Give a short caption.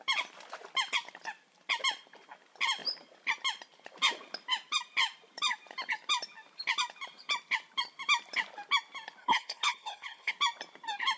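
Eurasian coots giving their fight call.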